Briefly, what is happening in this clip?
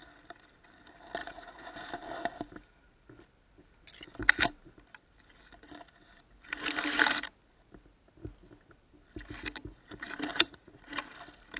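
Electric motors and gear drives of 1:10 scale RC crawler trucks whining faintly in stop-and-go spurts as they crawl through tall grass, with short bursts of scraping and rustling grass.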